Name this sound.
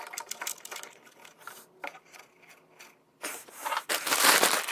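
plastic bag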